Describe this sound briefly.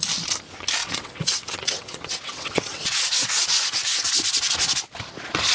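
Scrubbing by hand: quick, repeated rubbing strokes on a surface during car detailing.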